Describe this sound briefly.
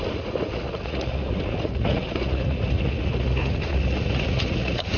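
Enduro dirt bike running as it rides a rough forest trail, a rough low rumble with knocks and rattles from the bike going over the ground.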